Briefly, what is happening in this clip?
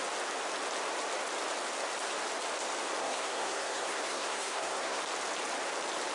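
Heavy rain falling steadily: a dense, even hiss of drops, bright and with little low rumble.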